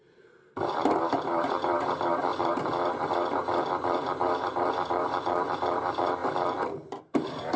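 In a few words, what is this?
toy washing machine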